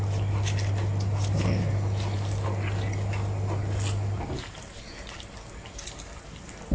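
A steady low hum that cuts out suddenly about four and a half seconds in, with faint clicks and a couple of knocks from a plastic ladle working vegetables in a steel cooking pot.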